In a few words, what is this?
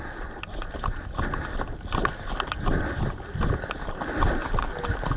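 airsoft gun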